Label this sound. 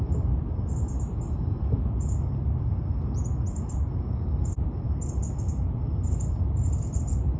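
northern cardinal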